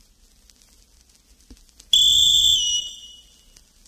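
A whistle blown once about halfway in: a loud, steady, high note that dips slightly in pitch and fades away, the apito that calls the start of a bumba-meu-boi toada. Before it, only faint hiss and clicks from the old recording.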